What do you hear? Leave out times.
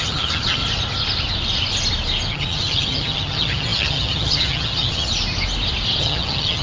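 House sparrows chirping, many short overlapping chirps with no break, over a low steady rumble.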